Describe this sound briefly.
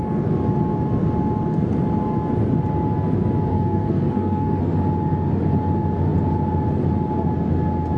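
Steady cabin roar inside a Boeing 787-8 Dreamliner on approach, with its GEnx-1B engines and the airflow over the extended flaps.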